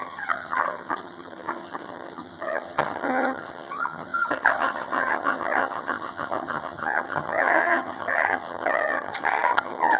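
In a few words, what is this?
puppies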